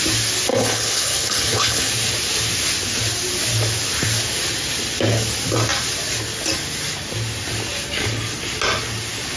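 Grated carrot and onion sizzling as they are sautéed in an aluminium kadai, while a metal spatula stirs and scrapes, clinking against the pan at irregular intervals; the sharpest knocks come about four and a half and eight and a half seconds in.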